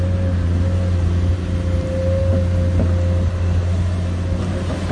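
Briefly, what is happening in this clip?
Komatsu PC210 hydraulic excavator digging.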